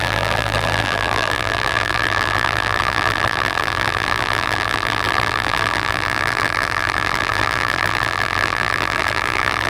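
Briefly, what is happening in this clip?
1974 David Brown 996's four-cylinder diesel engine running just after a cold start, with the cold-start tap in. The engine has low compression from broken top piston rings.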